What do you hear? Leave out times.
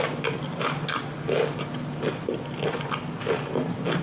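Someone chewing crunchy raw-cabbage rice-paper rolls.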